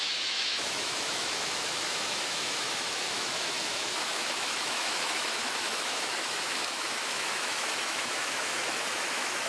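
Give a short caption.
Waterfall water rushing over granite rocks as a steady hiss of falling and splashing water.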